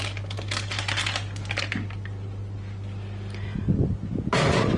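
Light clicks and knocks of a batter-filled baking tin and its parchment lining being handled, over a steady hum. From about four and a half seconds in, a loud steady rush of a running oven's fan, heard with the oven door open.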